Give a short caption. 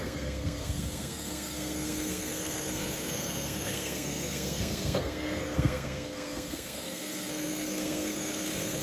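Hot-water extraction machine (E600 with a three-stage vacuum) running steadily while a clear low-moisture upholstery tool sprays and sucks across a cotton sofa cushion, a continuous loud hiss of suction and spray.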